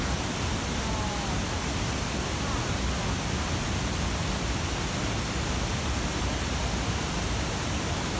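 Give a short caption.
Rhine Falls, a large waterfall: a steady, loud rush of water pouring over and around rocks, with no change in level.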